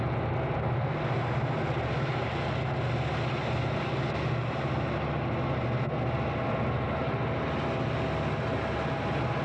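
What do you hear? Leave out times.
Diesel-electric freight locomotives of a Rio Grande and Santa Fe lash-up passing close by, their engines running with a steady, heavy low drone.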